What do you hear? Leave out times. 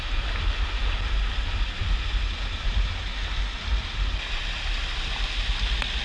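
Water of a small waterfall pouring and its spray splashing, a steady rushing hiss over a heavy low rumble.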